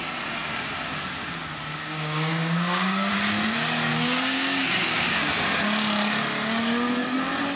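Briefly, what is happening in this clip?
Audi quattro coupé engine accelerating hard through the gears as the car goes past.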